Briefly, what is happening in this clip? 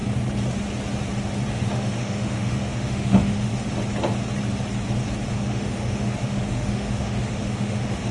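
Heavy rain falling in a steady hiss.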